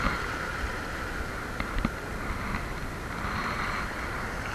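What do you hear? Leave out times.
Surf washing in over a rocky shore, swelling and easing, with wind rumbling on the microphone.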